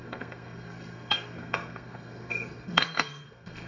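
Cutlery clinking and scraping against a dish while cake is cut and scooped: several sharp clinks, a few ringing briefly, over a steady low hum.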